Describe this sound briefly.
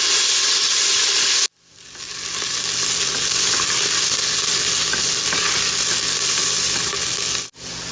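Diced red onion sizzling as it fries in hot avocado oil in a metal pot, stirred with a spatula.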